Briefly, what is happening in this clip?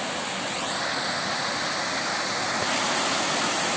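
Water pouring over a small weir waterfall, a steady rushing.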